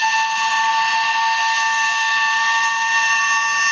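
Narrow-gauge steam locomotive's whistle blowing one long, steady blast, several notes together over a breathy hiss, cutting off sharply near the end.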